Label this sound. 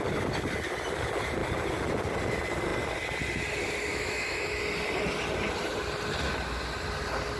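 engine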